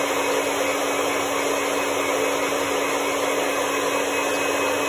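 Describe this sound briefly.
Handheld hair dryer running steadily, blowing air over a dog's coat.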